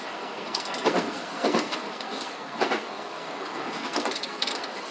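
A JR West 227 series electric train's wheels running over the track, heard from inside the train: a steady running noise with a series of sharp, irregularly spaced clacks as the wheels cross rail joints and turnouts.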